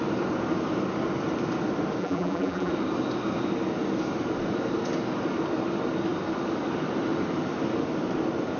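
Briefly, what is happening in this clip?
Forge running nearby with a steady rushing noise while a hot steel billet is twisted in a vise.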